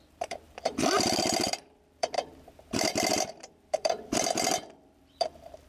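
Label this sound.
impact wrench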